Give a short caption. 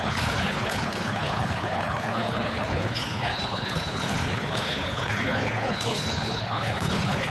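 Indoor volleyball rally: the ball slapping off players' forearms and hands in sharp, scattered hits that echo in a large gym, over indistinct players' voices.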